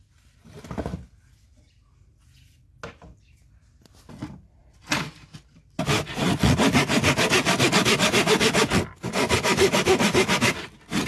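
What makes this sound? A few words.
hand saw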